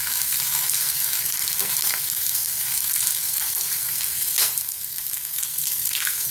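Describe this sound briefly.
Oil sizzling steadily in a frying pan of sautéed capsicum and onion as eggs are cracked in, with a few sharp clicks of egg shells tapped open with a spoon.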